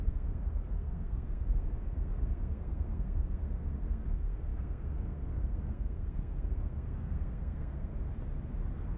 cologne, rhein, rheinauhafen, zwei schiffe
project: social ambiences/ listen to the people - in & outdoor nearfield recordings